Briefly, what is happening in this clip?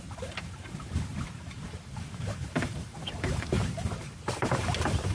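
Sailboat under way: a steady low rumble of wind and water against the hull.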